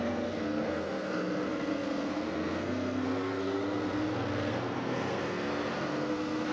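Pickup truck engine held at high revs during a burnout, its pitch wavering, over the loud hiss of the rear tyres spinning against the pavement.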